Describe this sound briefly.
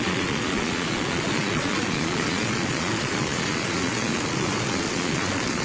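Steady rushing of a muddy debris flow (flash-flood torrent of mud and rock) pouring down a mountainside, a loud constant noise without breaks.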